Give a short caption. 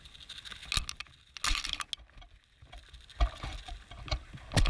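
Sheep nosing and bumping a camera lying on the ground in feed grain: irregular knocks, clicks and scrapes as muzzles push against the camera body, over a low rumble.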